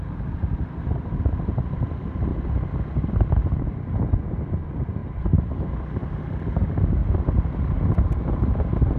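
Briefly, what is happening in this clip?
Wind buffeting the microphone of a moving motorcycle, over the steady running of the bike and its road noise.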